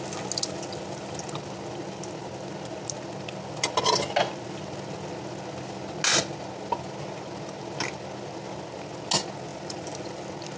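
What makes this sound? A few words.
pot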